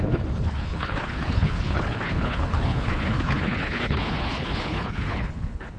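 Wind buffeting a GoPro's microphone during a fast run down a powder slope, a heavy low rumble, with a steady hiss of snow sliding under the rider. The hiss eases briefly near the end.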